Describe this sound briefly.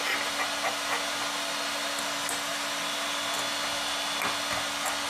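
Small sharp clicks and taps of a precision screwdriver and tweezers on an iPhone 6's aluminium housing as tiny screws and brackets are worked, about a dozen scattered through, over a steady hiss with a low hum.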